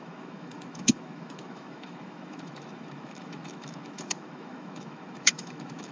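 Computer keyboard typing: scattered light key clicks, with three sharper strokes standing out, over the steady hum of a ceiling fan.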